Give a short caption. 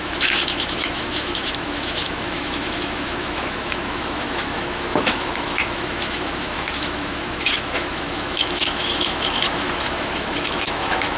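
Scattered light clicks and taps of small plastic and metal parts on an Axial SCX24 micro crawler as its shocks' preload is adjusted and the rig is handled. A faint steady hum runs underneath.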